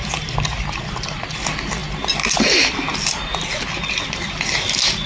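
Baby macaques biting into and chewing crisp green apples: faint, scattered crunching and wet smacking clicks, with a slightly louder burst about two and a half seconds in and a sharp click near the end.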